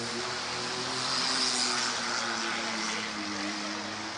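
Engines of demolition derby cars running hard as one steady drone, wavering slightly in pitch, over a broad hiss.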